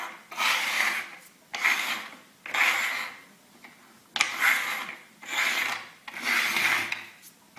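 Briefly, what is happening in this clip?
Tape hiss and hum with a steady high whine and one short beep.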